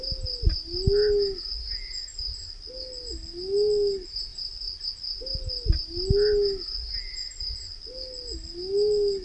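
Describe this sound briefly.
Black-naped fruit dove cooing.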